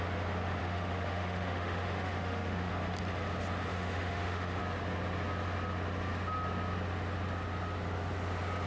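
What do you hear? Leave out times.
A heavy engine runs with a steady low drone.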